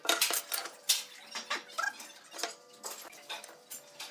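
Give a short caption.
Woodworking tool sounds.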